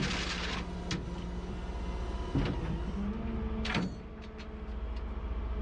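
Rollback tow truck's engine runs steadily while its winch drags a dead Combilift forklift up the steel bed. There is a short hiss near the start and a few sharp metal clanks, the loudest about four seconds in. The engine note steps up a little past halfway.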